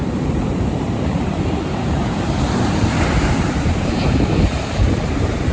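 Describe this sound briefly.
Ocean surf breaking and washing up a sandy beach.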